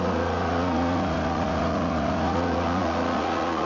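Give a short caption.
350 small-block Chevy V8 with a hydraulic flat-tappet camshaft running hard under load on an engine dyno during a power pull, its note rising slowly as rpm climbs from about 3,100 to 3,500.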